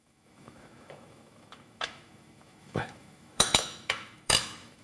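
Small metal mesh strainer clinking against a glass and a china plate as drained sardines are tipped out: several separate light clinks, the loudest coming in a quick cluster in the second half.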